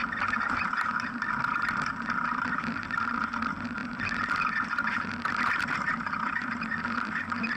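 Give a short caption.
Bicycle ride noise picked up by a bike-mounted action camera: the front tyre rolling over paving with a steady hum, and frequent sharp knocks and rattles as the bike goes over bumps.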